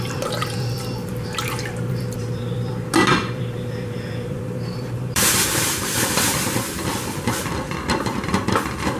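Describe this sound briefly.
Kitchen pot sounds: a metal spoon stirring and knocking against a stainless steel saucepan, with a stretch of liquid splashing or pouring, and a few sharp clinks of metal and a glass lid.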